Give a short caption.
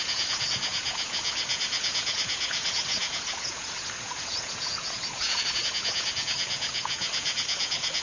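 Nature ambience.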